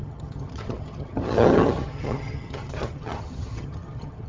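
Household handling noise at a kitchen table: a short, loud scuff about one and a half seconds in, then a few light taps and rustles, over a low steady hum.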